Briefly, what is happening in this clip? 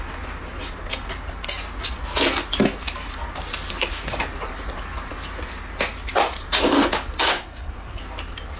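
Close-up eating sounds: noodles in soup being slurped and chewed, with short clicks of chopsticks against a metal bowl.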